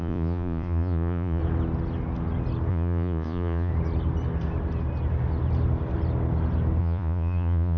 Young cormorants calls, located on a small island on the northen lake. Planes, pedestrians. Distant metro construction site noise.
Cris de jeunes cormorans. Un avion. Des passants. Bruit lointain du chantier du métro de Copenhague.
10 June 2017, 11:16